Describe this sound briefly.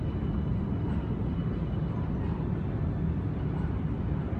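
Steady low background rumble of an airport terminal concourse.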